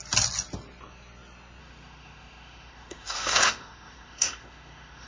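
Small plastic figure keychains being handled: a short burst of clattering and rustling at the start, another about three seconds later, then a single click.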